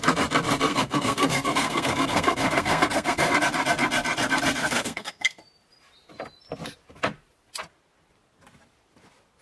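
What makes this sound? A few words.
bamboo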